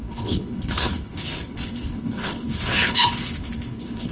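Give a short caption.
Clothes and hangers being handled in a closet: a few brief, faint rustles and scrapes.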